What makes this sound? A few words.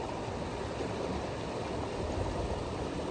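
sea waves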